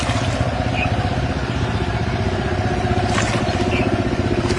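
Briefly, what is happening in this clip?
An engine running steadily at an even pitch, with a few faint clicks or splashes.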